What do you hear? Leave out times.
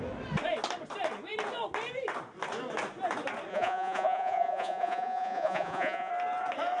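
Football team celebrating in the locker room: a burst of hand claps and short shouts.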